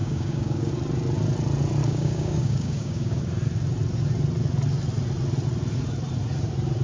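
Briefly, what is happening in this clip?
A motor running steadily in a low, even drone.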